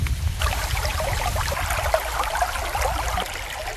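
Shallow stream trickling and burbling over stones, a steady run of small gurgles, with a low rumble under it in the first two seconds.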